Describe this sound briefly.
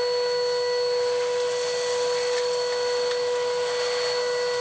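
Wet-and-dry shop vacuum switched on.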